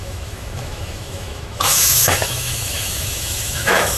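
A CO2 inflator blasts gas into a tubeless road tyre: a sudden loud hiss about two seconds in, broken by a sharp crack typical of the tyre bead snapping onto the rim. A weaker hiss then carries on, with another short loud burst of gas near the end.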